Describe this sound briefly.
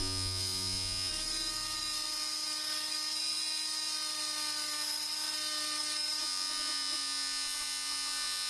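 Electric cast saw's motor running with a steady high whine as its oscillating blade cuts through the helmet shell.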